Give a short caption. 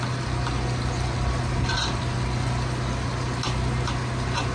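Knife chopping onion on a cutting board.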